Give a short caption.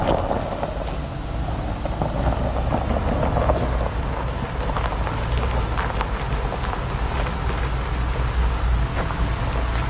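Wind buffeting the microphone over a steady low hum from an idling engine.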